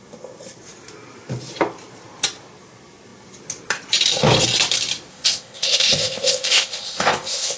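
Steel side cutters snipping thin silver craft wire with a sharp click about four seconds in, then a busy run of metal clicks and clinks as the cutters and wire are handled and put down on the work board. A few faint clicks come earlier as the wire is laid along a metal ruler.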